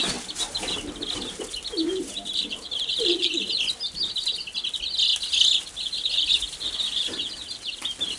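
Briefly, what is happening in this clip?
A brood of Wyandotte bantam chicks peeping continuously, many high chirps overlapping, with a few sharp knocks.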